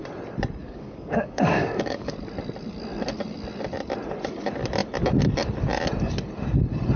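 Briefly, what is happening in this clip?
Mountain bike rolling fast over a dirt and leaf-littered trail.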